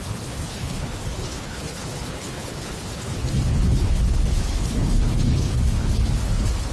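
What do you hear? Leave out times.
Thunderstorm: steady rain falling, with low rolling thunder. The rumbling fades for a while.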